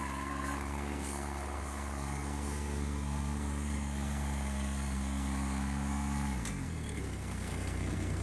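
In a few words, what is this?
outboard motor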